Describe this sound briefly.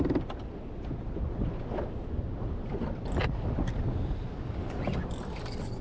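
Wind buffeting the microphone on an open boat at sea.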